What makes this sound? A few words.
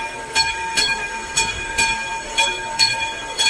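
crossing bell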